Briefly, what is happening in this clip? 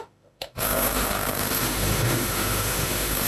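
Cheap ultrasonic cleaner's piezoelectric transducer buzzing, switched on with its tank still empty of water.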